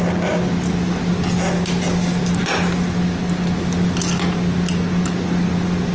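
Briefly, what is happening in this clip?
Scattered metallic clinks and knocks from a Ford tractor starter motor with a Bendix drive being picked up and turned over in the hands, over a steady low hum.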